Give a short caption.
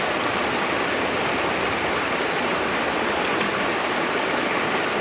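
Small creek running, a steady even rush of water.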